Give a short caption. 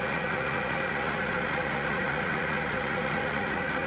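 Truck engine idling steadily, heard from inside the cab, with a constant hum.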